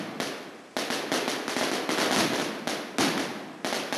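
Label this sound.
firecrackers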